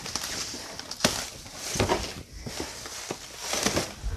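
Cardboard boxes being handled and stacked, with plastic wrap rustling and a few knocks as boxes are set down.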